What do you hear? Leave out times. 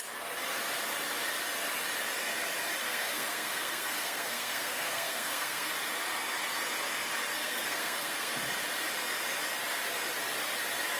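Stanley electric heat gun blowing steadily: an even hiss of hot air with a faint high tone, held on a plastic bottle to heat-shrink it.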